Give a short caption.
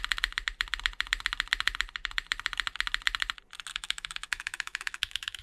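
Custom Nayeon TKL mechanical keyboard being typed on: Zaku switches lightly lubed with 205g0 and fitted with Durock films, on a polypropylene plate under GMK Dolch R5 keycaps. A few lone key presses come first.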